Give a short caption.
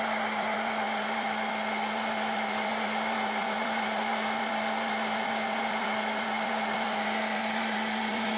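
Hot-air popcorn maker running to roast coffee beans: its blower motor gives a steady hum under a rush of hot air.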